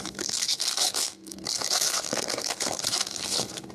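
A foil baseball card pack wrapper being torn open and crinkled by hand, in two spells of rustling with a brief pause about one and a half seconds in.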